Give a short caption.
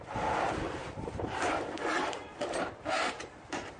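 A metal treestand platform and frame, wrapped in bubble wrap, being slid and pulled out of its cardboard box: cardboard scraping and rubbing with plastic rustle.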